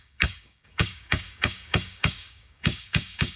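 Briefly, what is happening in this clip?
Wood being chopped with an axe.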